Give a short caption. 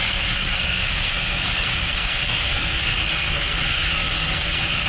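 Motorcycle cruising at steady highway speed: a continuous rush of wind and road noise over the engine's hum, which rises and falls a little in pitch now and then.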